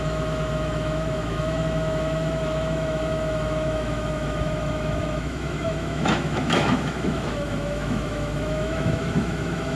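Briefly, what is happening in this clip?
Tracked hydraulic excavator working, running steadily with a wavering whine over a low hum. A few sharp knocks cut through as it works the brush pile.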